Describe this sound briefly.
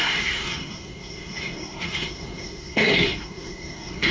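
Stainless steel thali and small steel bowl being handled on a stone counter.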